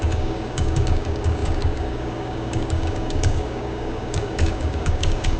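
Typing on a computer keyboard: a run of irregular key clicks, each with a soft low thud, with short pauses between bursts.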